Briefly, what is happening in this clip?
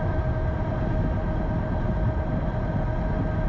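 Geared hub motor of a 60-volt-upgraded Ariel Rider X-Class e-bike whining at a steady pitch under full throttle at about 37 mph, over heavy wind rumble on the microphone.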